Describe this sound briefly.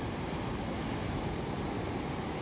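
Heavy ocean surf breaking and washing over a rocky shore in a steady rush, with wind buffeting the microphone.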